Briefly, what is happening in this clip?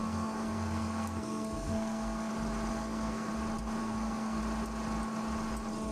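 Airman screw air compressor running with a steady hum and several constant tones.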